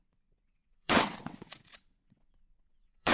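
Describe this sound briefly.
Mossberg 590 Shockwave 12-gauge pump shotgun firing Aguila mini shells.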